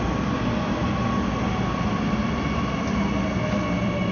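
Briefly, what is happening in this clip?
Seoul Subway Line 9 9000-series electric train running underground: a steady rumble and rush of wheels on rail.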